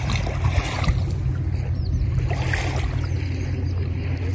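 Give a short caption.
Wind rumbling on the microphone over gentle water lapping at a sandy shore, with scattered soft splashes.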